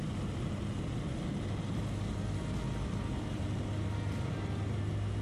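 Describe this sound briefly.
Floatplane's propeller engine running steadily, heard from inside the cabin as a loud, even drone.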